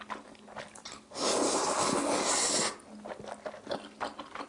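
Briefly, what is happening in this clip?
Close-miked eating of black-bean-sauce jjajang noodles: rapid wet chewing and mouth clicks.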